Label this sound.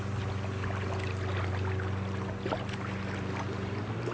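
outboard motor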